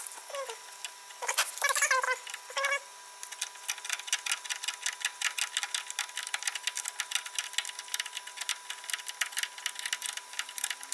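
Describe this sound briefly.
Ratchet wrench clicking in quick runs as the brake caliper's bolts are turned in, with scattered knocks and clinks of metal tools and parts.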